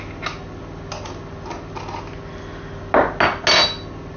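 A metal teaspoon knocking three times against a mixing bowl about three seconds in, the last knock ringing briefly, as ground cinnamon is tapped off into the dry mix. A few faint small taps come before.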